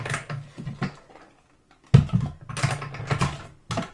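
Cutting plates being run through a small white die-cutting machine to punch out a card-making die, with plastic clicking and clattering. After a short pause about two seconds in, a sudden loud clack and more rattling as the plates come out of the machine.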